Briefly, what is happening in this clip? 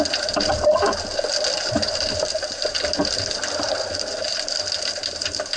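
Sea water sloshing and splashing around a camera held half under the surface.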